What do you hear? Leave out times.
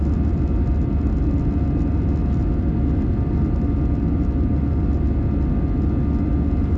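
Airbus A319 cabin noise in flight after takeoff: a steady engine drone and air rush, a deep rumble with several steady whining tones over it.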